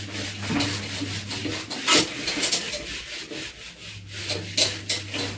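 Whiteboard eraser rubbing across a whiteboard in repeated wiping strokes, with a faint low hum underneath.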